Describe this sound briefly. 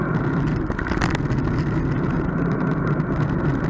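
Steady wind and road noise on a camera riding along on a moving bicycle.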